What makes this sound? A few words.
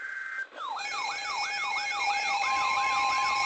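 weather radio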